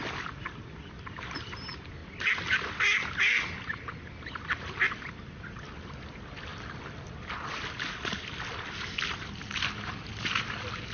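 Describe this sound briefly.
Live decoy duck quacking.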